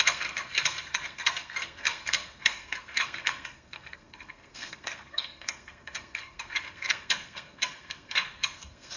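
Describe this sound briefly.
Steel lug nuts being spun off a truck's wheel studs by hand: a rapid, ratchet-like clicking of nut on thread.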